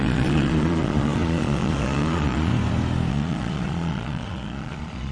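A motor vehicle engine running steadily, slowly fading over the last couple of seconds.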